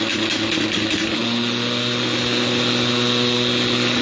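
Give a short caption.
Impulse drive running: a small electric motor whirs while the ball bearing circulates around its curved track, making a rapid, even series of clicks.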